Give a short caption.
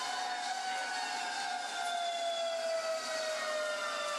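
Fire engine siren heard from inside the cab, a long pitched wail winding slowly down throughout.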